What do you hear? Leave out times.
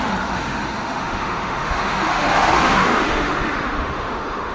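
Two cars passing by on a road one after the other, tyre and engine noise swelling and fading away.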